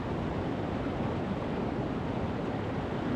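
Chatterbox Falls, a large waterfall, pouring steadily: a loud, even rush of falling water.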